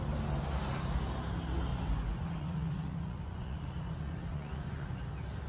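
Steady low rumble of motor-vehicle traffic, with a brief hiss about half a second in.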